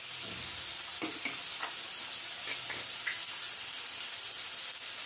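Steady sizzle of a ground tomato, garlic and pepper paste frying in oil in a steel kadai, with a few light clicks and scrapes as rock salt is added and stirred in.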